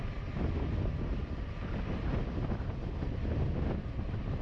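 Wind buffeting the microphone of a camera worn by a cyclist riding a mountain bike along a paved road: a steady low rumble.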